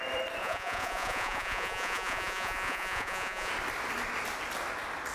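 Audience applauding, steady and dense, tapering off near the end.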